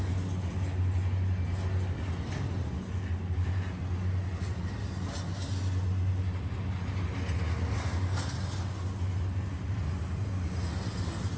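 Double-stack intermodal freight train's container well cars rolling past: a steady loud low rumble of steel wheels on rail, with scattered clicks.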